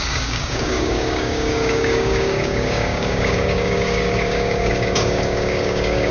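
Water running from a boat's freshwater faucet into a plastic bucket as the system is drained, with a 12-volt pressure pump coming on about a second in and running with a steady hum under the water hiss.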